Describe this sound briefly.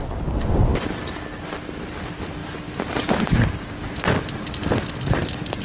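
Scattered plastic clicks and rattles from handling a plastic radio-controlled toy car: batteries pushed back into the compartment, the cover snapped on and its screw turned in with a small screwdriver.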